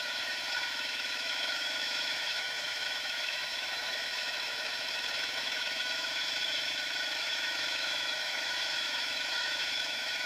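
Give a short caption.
Dirt bike engine running at a steady pace while riding singletrack, an even drone that hardly changes in pitch.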